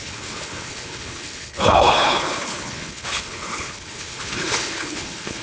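Mostly quiet, with one short breath-like exhale about two seconds in that fades away, and a couple of faint handling noises after it.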